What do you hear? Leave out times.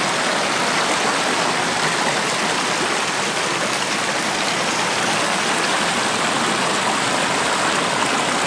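Muddy floodwater from an overflowing lagoon pouring over its spillway: a steady, loud rushing.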